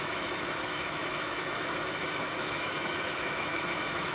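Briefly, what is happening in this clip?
Electric countertop blender running steadily at one speed, its motor and blade churning strawberries, banana, milk and yogurt into a smoothie.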